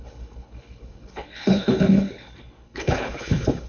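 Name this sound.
sink water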